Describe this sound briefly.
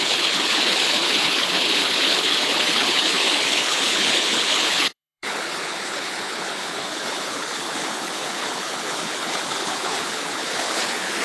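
Shallow river water rushing steadily over rocks.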